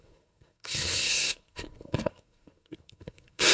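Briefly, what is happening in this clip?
A cordless drill runs briefly to bore a pilot hole.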